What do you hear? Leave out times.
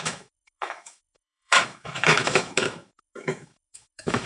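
Small plastic toy makeup pieces handled and knocked against a table: scattered sharp clicks and clacks.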